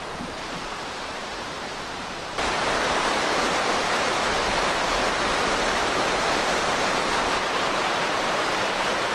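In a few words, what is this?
river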